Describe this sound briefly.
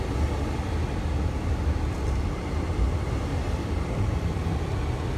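1999 Toyota Camry engine running with the car standing still, a steady low rumble heard from inside the cabin.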